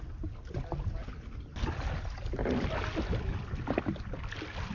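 Water slapping and sloshing against the hull of a jet ski drifting at sea, with scattered light knocks and a louder wash of splashing about two seconds in.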